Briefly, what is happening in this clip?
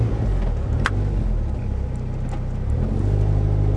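Competition car's engine running at low speed, heard inside the cabin.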